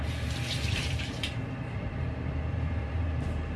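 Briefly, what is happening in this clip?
Kitchen sink work over a steady low hum.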